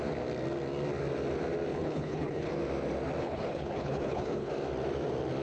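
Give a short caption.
Several speedway motorcycles, each with a 500cc single-cylinder methanol engine, racing round a shale track. Their engines rise and fall in pitch as the riders accelerate and ease off through the bends.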